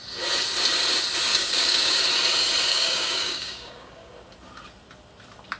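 A long drag on a single-coil rebuildable dripping atomizer, drawing air through it with both air holes open: a steady, rather noisy airy hiss for about three and a half seconds that then fades away. A small click follows near the end.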